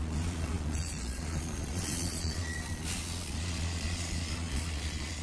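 Freight train cars rolling past: a steady, loud rumble of steel wheels on the rails.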